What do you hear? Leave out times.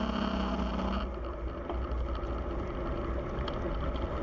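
Steady wind rush on the microphone of a moving vehicle on a downhill run.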